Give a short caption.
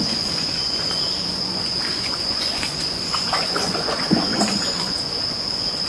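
Steady, unbroken high-pitched insect drone.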